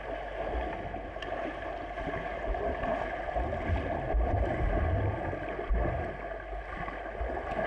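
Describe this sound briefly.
Underwater swimming-pool sound through a submerged camera: muffled rushing and churning of water as a swimmer swims front crawl, with irregular low thumps scattered throughout.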